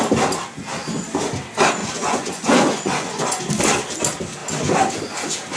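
A golden retriever–Labrador mix pouncing and scrambling across a carpeted floor: irregular paw thumps and scuffles.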